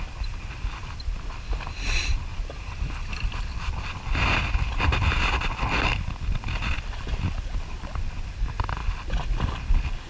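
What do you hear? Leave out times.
Steady low rumble of wind on the microphone, with irregular knocks and clatter throughout.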